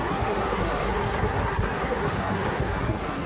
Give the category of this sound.
Sound effects > Vehicles